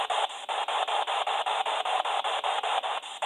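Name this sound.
spirit box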